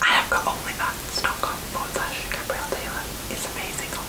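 A woman whispering faintly in short breathy bursts, without any voiced speech.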